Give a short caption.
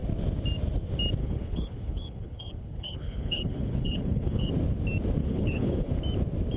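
Wind rushing over the microphone in paraglider flight.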